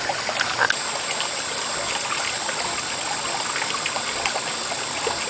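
Shallow creek water trickling steadily, with one sharp click about half a second in.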